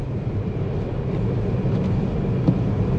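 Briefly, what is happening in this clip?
2023 Jeep Compass e-Hybrid driving, its 1.5-litre four-cylinder petrol engine and the road making a steady low rumble and hum.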